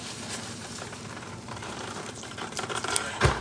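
Soft kitchen handling sounds over a faint hiss: a few light clicks, then a dull knock about three and a half seconds in.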